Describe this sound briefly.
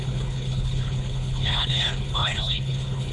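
Motorboat engine running steadily under way, a constant low drone with water rushing past.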